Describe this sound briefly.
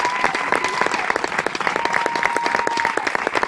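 Small audience applauding: dense, fast hand clapping, with a few held high-pitched notes over it.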